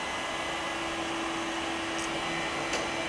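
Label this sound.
blow dryer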